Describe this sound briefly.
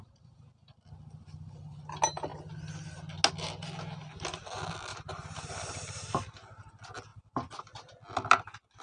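Plastic coffee grinder housing and motor parts scraping and clicking as they are pried apart by hand, with several rough scraping stretches and sharp clicks over a low hum that comes and goes.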